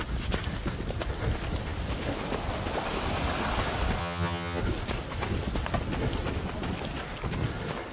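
Footsteps over stony, pebbly ground, with many small clicks and clatters of stones and the camera being jostled, over a steady rushing noise.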